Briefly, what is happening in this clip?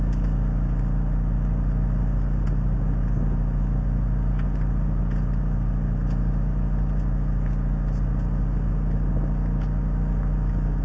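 Fire engine's engine running steadily at an even speed while its pump feeds a hose line, heard from inside the cab.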